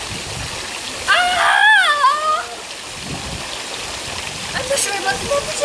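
Steady rush of running water, with a high, wavering cry from a person lowering herself into freezing pool water, its pitch going up and down for about a second and a half starting about a second in.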